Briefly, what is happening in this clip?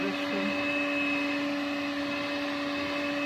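Handheld stick vacuum cleaner running with a steady high motor whine as its nozzle is worked over a long-haired cat's fur.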